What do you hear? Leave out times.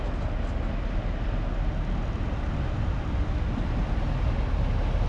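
A Class 47 and a Class 37 diesel-electric locomotive hauling a train along a station platform. The low diesel rumble grows steadily louder as it nears, giving way to the rumble and clatter of coach wheels on the rails close by. Two brief sharp sounds stand out.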